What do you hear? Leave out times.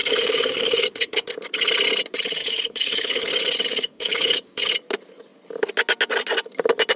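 Small handheld rotary tool with an abrasive disc grinding a steel strip.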